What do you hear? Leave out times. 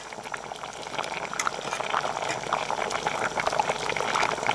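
A fish braise in a pot, basted with chili sauce stirred into its own broth.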